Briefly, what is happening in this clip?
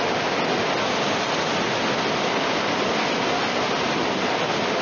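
Waterfall falling into a rock pool: a steady, even rush of water.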